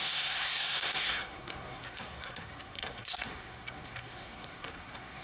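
Power driver with a 10 mm socket spinning out a bolt that holds the factory diverter valve, running steadily for about a second and a half. Then a few light metallic clicks and knocks as the bolt and valve are handled.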